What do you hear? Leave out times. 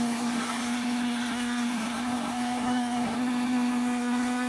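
Chevrolet Silverado's Duramax diesel V8 running at full throttle under heavy load while pulling a weight-transfer sled, its engine note held at a steady high pitch.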